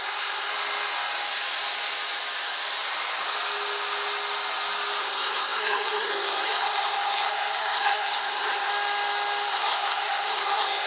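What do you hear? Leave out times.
DeWalt DW618 handheld router running continuously as its bit routes out the background wood of a carved sign, a loud steady whine over the rasp of the cut.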